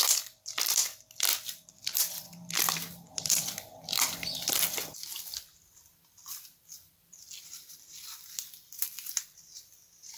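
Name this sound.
slime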